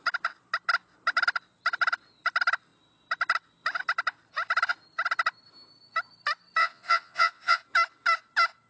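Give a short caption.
Wild turkey calling.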